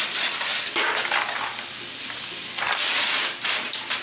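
Fried rice being tipped and scraped out of a stainless steel bowl into a foam takeout container: sharp metal clinks at the start and about a second in, then a rush of falling rice grains about three seconds in.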